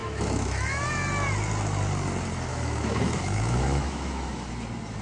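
Mahindra 575 DI tractor's four-cylinder diesel engine labouring under a heavily overloaded trolley, which lifts the tractor's front wheels. The deep engine drone drops about four seconds in. A brief high-pitched cry sounds about a second in.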